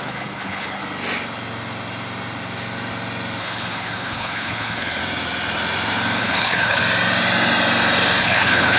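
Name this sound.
4WD engine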